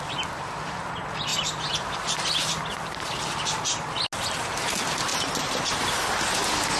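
Goats moving right at the microphone: scattered small clicks and rustling over a steady background hiss, broken by a brief gap about two-thirds through.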